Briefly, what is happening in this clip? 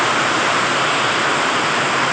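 Heavy rain pouring down steadily.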